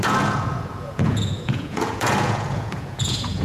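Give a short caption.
A squash rally.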